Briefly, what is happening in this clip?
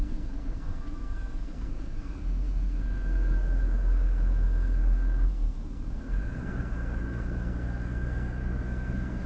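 Car cruising at motorway speed, heard from inside the cabin.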